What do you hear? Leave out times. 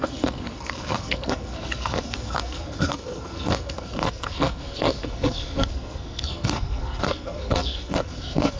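Close-up crunching and chewing of a raw carrot stick dipped in spicy papaya salad.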